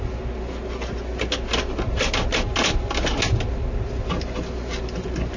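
A run of irregular sharp clicks and taps, loudest and most crowded in the middle, from hands and a small bottle of alcohol working at a record changer's metal control mechanism, where the control arm is suspected of sticking against the plate.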